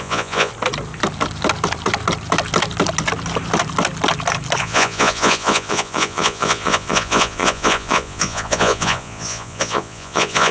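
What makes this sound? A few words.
whisk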